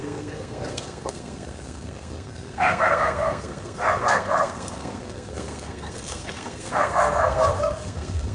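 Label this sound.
dog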